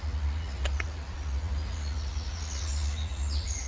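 Outdoor ambience: a steady low rumble, two short clicks about a second in, then small birds chirping in short high calls through the second half.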